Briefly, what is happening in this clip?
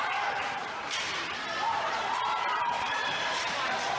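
Live ice hockey heard from the stands of a rink: voices calling and shouting, with scattered sharp knocks of sticks and puck against the boards.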